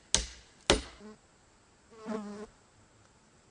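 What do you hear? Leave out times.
Blows on wood at the shelter's stake wall.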